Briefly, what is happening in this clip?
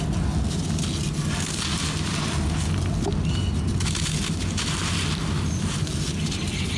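Dry red dirt crumbling and pouring through bare hands, and fingers raking loose powdery soil. It comes as a series of gritty swishes at irregular intervals, with a couple of sharp little clicks, over a low steady rumble.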